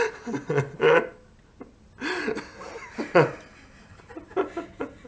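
People laughing and giggling in several short bursts.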